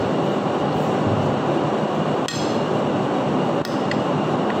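A metal fork clinking against a plate of food several times, the sharpest strike about halfway through and a few lighter ones near the end, over a steady background noise.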